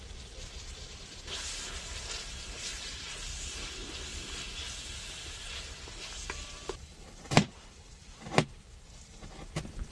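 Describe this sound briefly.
Kitchen knife peeling a potato with a soft scraping hiss.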